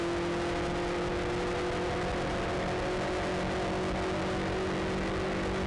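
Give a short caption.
Spec Racer Ford's four-cylinder engine at full throttle, heard loud from the cockpit with wind and road noise.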